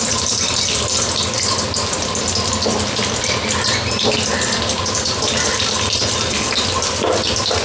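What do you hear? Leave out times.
Hot oil sizzling and crackling in a steel kadai as boiled potatoes are tipped in and begin to fry.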